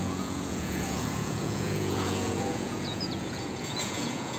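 Car-carrier truck driving along a road, its diesel engine running steadily amid traffic noise. A few faint bird chirps come in about three seconds in.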